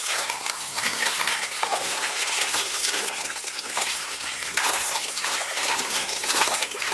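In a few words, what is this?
water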